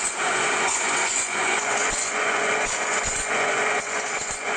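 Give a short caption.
Automatic band saw blade sharpener grinding the teeth of a sawmill bandsaw blade.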